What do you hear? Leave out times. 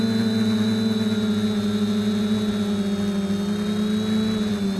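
FPV quadcopter's electric motors and propellers whining steadily, recorded by the camera mounted on the craft, the pitch wavering slightly with throttle.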